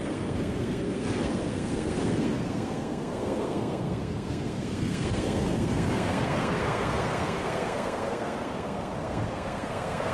At the seaside, Sound of the waves, Very hot weather
Zoom H2n MS+ XY